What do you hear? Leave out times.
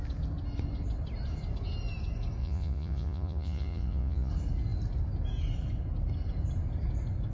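Small birds chirping in short, scattered calls.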